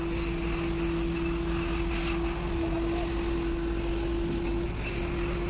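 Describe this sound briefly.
A motor engine running at a steady speed: a constant droning hum over a low rumble.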